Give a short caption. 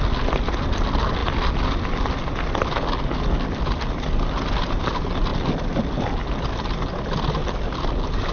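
Bicycle rolling along a path: steady crackly noise of the tyres on the ground.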